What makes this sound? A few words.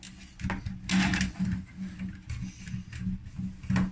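wiring terminal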